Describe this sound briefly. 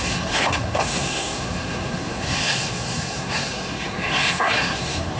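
Paper pages of a coloring book being turned and smoothed flat by hand.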